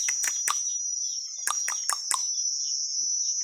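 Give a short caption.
Crickets chirring in a steady high-pitched drone.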